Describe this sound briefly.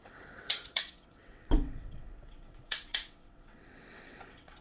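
Tripod leg hinges clicking as the legs are worked at their joints.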